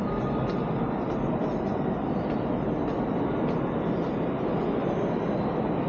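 Steady low rumbling ambience of a subway station, an even roar without distinct events.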